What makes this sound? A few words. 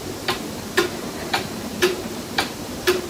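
cuckoo clock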